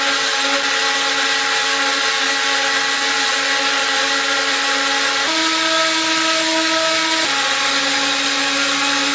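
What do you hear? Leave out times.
Airbus A320 ram air turbine test: a steady machine whine with hiss from the RAT and its hydraulic test rig.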